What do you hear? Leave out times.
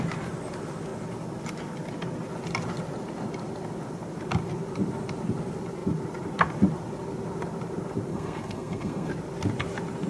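Small handling noises from wiring work inside an electric bidet seat's plastic housing: wires rustling and scattered sharp plastic clicks and taps.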